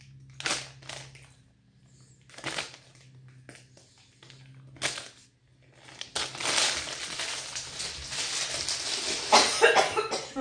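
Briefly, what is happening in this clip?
Plastic produce bag rustling and crinkling in two long spells, with separate clicks and knocks in between as kitchen things are handled and put away.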